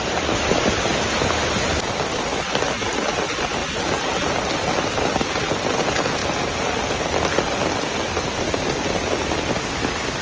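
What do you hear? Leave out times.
Steady rain falling on foliage and wet ground, an even hiss of patter.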